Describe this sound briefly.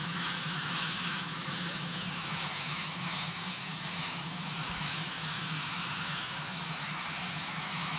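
Marine One, a Sikorsky VH-3D helicopter, running on the ground with its twin turbine engines turning over steadily, a continuous rushing noise with a steady high whine.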